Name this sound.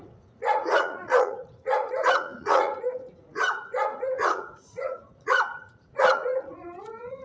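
dog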